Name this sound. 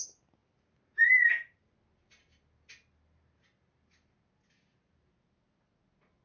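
parrot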